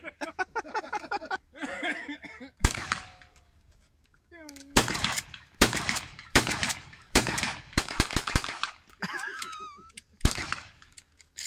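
Gunshots: a single shot about two and a half seconds in, then a quick string of about seven shots over some four seconds, and two more shots near the end.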